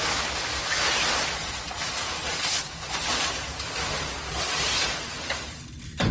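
Car cover rustling and swishing in uneven strokes as it is dragged off a car, with one sharp thump near the end.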